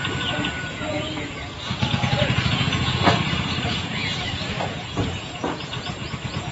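Rural outdoor ambience: a low engine rumble that swells about one and a half seconds in and then eases, with faint bird chirps and a few sharp clicks near the middle.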